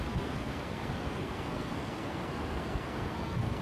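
Wind buffeting the camera microphone: a steady low rumbling noise with no distinct events.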